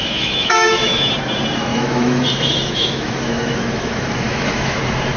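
Street traffic noise with a steady low engine hum, and a vehicle horn giving one short toot about half a second in.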